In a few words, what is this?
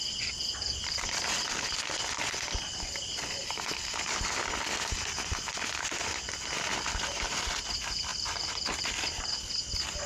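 plastic bag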